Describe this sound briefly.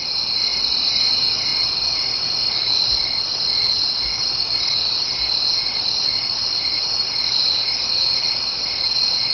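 Crickets chirping as a night-time ambience.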